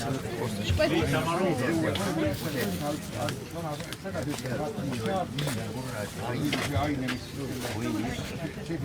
Kallaste, Kreis Tartu, Estland - Kallaste, Estonia - Market
Kallaste, Estonia - Market.
[Hi-MD-recorder Sony MZ-NH900 with external microphone Beyerdynamic MCE 82]